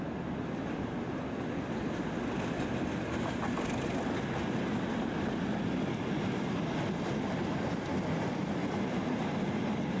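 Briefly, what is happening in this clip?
A diesel-hauled freight train running through at speed, a long rake of heavy open wagons going past.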